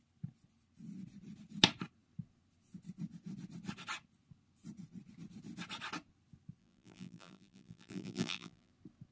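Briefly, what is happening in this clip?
Knife slicing tomatoes on a bamboo cutting board.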